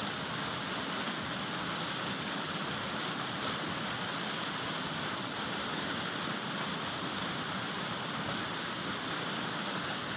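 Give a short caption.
Fast-flowing stream rushing over rocks.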